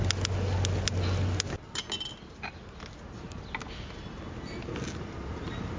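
Wood fire crackling in a clay chulha as sticks are pushed into it, over a low rumble; it cuts off about one and a half seconds in, followed by a quieter stretch of a few light clinks as a ceramic jar is lifted from among metal cups.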